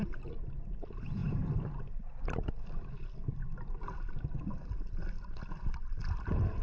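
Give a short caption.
Underwater sound as heard through a diving action camera's housing: a dull, muffled wash of water with gurgling bubbles and many scattered clicks and knocks.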